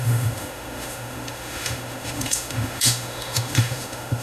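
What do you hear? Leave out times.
Plastic and metal parts of a cassette deck's tape mechanism clicking and clattering at irregular intervals as they are handled and fitted together by hand.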